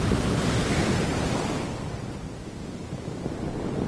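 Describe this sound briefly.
Outdoor waterside ambience: a steady wash of waves and wind with no distinct events.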